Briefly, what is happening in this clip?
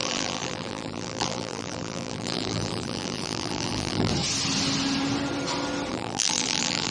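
Electric screw forging press striking a red-hot shackle body in the die.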